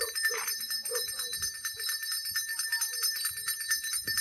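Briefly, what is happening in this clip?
Small hand bells rung rapidly and without pause, a bright continuous jingling ring, with faint voices beneath.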